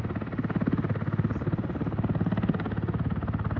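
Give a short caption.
Military helicopter hovering, its rotor and turbine running steadily throughout.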